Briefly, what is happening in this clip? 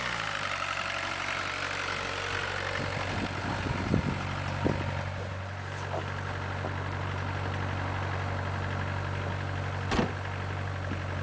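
1981 VW Rabbit's four-cylinder diesel engine idling steadily.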